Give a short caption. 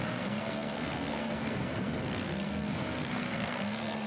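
Demolition-derby minivan engines running, with steady pitched engine notes that waver up and down.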